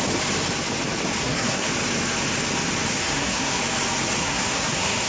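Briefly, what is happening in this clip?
Fishing boat's engine running steadily at low revs, over a steady hiss.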